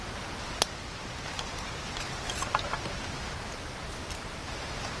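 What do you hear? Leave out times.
Small wood campfire crackling, with scattered sharp pops and snaps over a steady hiss.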